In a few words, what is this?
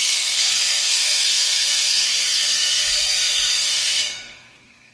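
compressed air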